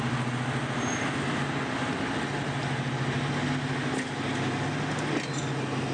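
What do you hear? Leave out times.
A Class 55 Deltic diesel locomotive, with its twin Napier Deltic engines, hauls a train of coaches past.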